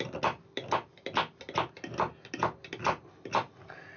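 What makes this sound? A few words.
knife on bone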